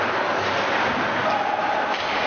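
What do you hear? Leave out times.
Ice hockey play: skate blades scraping on the ice in a steady hiss.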